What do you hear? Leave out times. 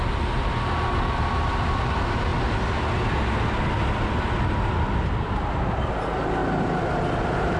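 Sodi rental kart's engine running hard, heard onboard with wind on the microphone.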